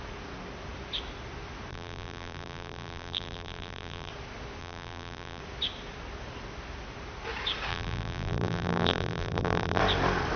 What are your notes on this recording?
Birds and Traffic Sound, Zoom H4n+Rode NT4